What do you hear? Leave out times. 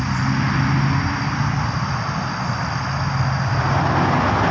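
Outdoor ambience.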